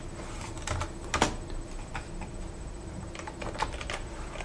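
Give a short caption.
Typing on a computer keyboard: a run of irregular keystrokes.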